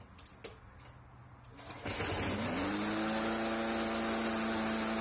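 An old four-stroke Briggs & Stratton walk-behind lawn mower engine starts about one and a half seconds in, rising in pitch as it spins up, then runs at a steady speed. This is its first start after a tune-up.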